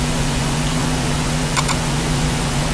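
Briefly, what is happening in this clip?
Computer mouse clicks over a low steady hum and hiss.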